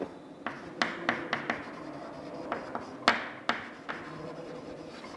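Chalk writing on a chalkboard: a faint string of short taps and scratches as the chalk strikes and drags across the board, in two runs of strokes with a pause of about a second and a half between them.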